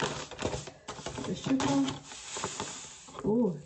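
Sugar pouring from a paper bag into a saucer: a soft, grainy hiss with a few crisp rustles of the paper bag.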